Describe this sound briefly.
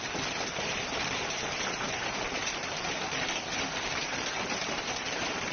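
Hail and heavy rain pelting down in a dense, steady clatter of many small impacts.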